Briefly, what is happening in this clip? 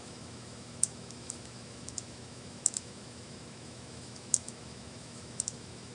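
Small neodymium magnet balls (a mix of Buckyballs and Zen Magnets) clicking as they snap together while a string of them is wrapped around by hand. The clicks are sharp and irregular, about fifteen of them, some in quick pairs.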